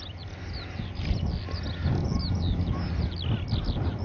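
A single-engine floatplane's piston engine and propeller, building in power about two seconds in as the aircraft begins its takeoff roll. Over it, a skylark sings overhead in a continuous stream of high, quick chirps.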